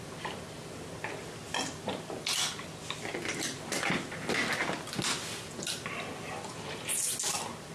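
Table-handling and eating noises: a plastic drink bottle being handled and set down, and a metal fork against food and a foam takeout box. They come as a series of sharp clicks and knocks, most of them from about two seconds in.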